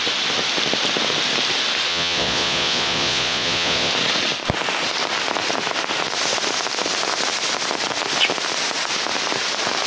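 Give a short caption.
Steady heavy rain falling on an umbrella held over the microphone.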